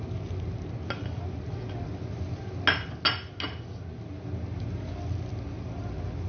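Diced onion frying gently in olive oil in a stone pot, a soft, steady sizzle. A light tap comes about half a second in, and three sharp knocks come around two and a half seconds in.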